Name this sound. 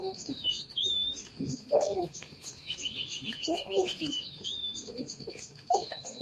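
lion cub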